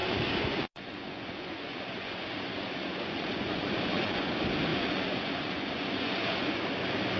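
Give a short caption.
Steady rush of rough, breaking sea with wind, no single event standing out.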